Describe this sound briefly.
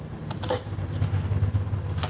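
Chef's knife chopping a sweet onion on a cutting board: a handful of sharp, irregularly spaced knocks as the blade strikes the board.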